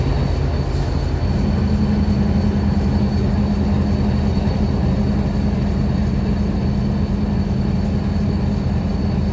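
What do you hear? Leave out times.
Diesel-electric freight locomotive idling with a steady low rumble.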